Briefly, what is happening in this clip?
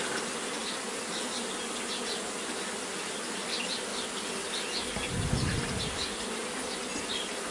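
A large honeybee colony buzzing steadily and loudly as its nest is opened and its comb cut out.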